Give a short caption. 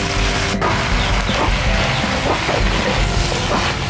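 Vegetables stir-frying in hot oil, sizzling steadily.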